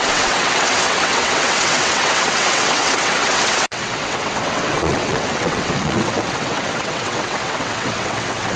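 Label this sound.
rain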